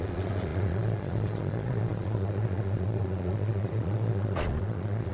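Pickup truck engine idling steadily as a low, even hum, with one short click about four and a half seconds in.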